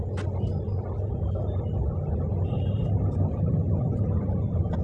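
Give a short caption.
A steady low rumble, with a few faint clicks and brief high blips over it.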